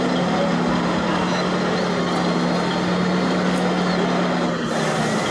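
Steady mechanical hum from a radio-controlled model truck or construction machine, heard over the dense background noise of a busy exhibition hall. A short hiss comes near the end.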